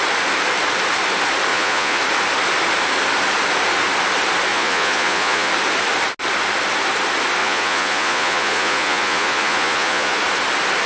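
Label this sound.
rain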